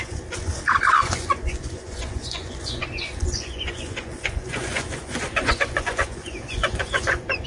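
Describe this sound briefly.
A flock of miniature chickens clucking and calling softly, with short scratchy sounds in between.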